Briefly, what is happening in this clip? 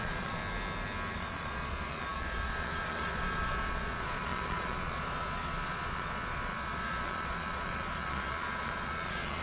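Steady buzzing hum of a small battery-powered vibrating massage pen held against the eye area.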